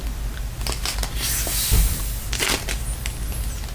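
Foam squishy donut coated in fabric paint being squeezed by hand, the paint crackling and crinkling as it flexes, with a sharper crackle about two and a half seconds in.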